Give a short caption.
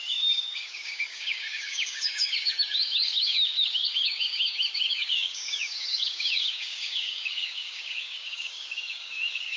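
Woodland ambience: many birds chirping and trilling at once, a dense continuous chorus of short high calls and rapid trills.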